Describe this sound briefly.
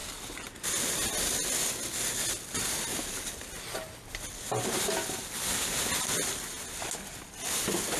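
Rubbish being rummaged through by hand: plastic bags and paper rustling and crinkling, with scattered sharp clicks and knocks of items being handled.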